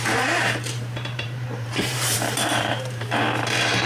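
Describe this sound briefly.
Hands handling a cardboard product box, with fingers rubbing and sliding over the cardboard in irregular rustles.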